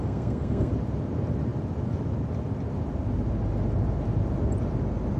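Steady low drone of engine and road noise inside a truck cab cruising on a wet motorway, with tyre hiss from the wet road surface.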